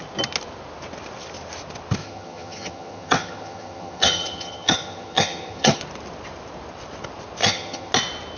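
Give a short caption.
Axe chopping into an upright wooden pole as it is hewn down one side.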